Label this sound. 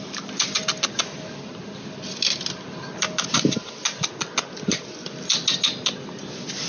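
cat eating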